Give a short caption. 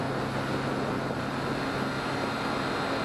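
Electric motor and propeller of a Phoenix 2000 RC powered glider running steadily, heard from its onboard camera, with wind rushing over the airframe. The motor's whine holds an even pitch throughout.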